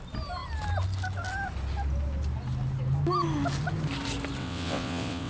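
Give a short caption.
Rottweiler puppies whimpering and yipping in short rising and falling whines, with a few sharp knocks.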